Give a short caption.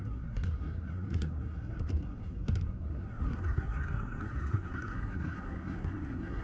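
OO gauge model train running along the layout: a steady motor whine over a low rumble, with sharp clicks of the wheels passing over rail joints.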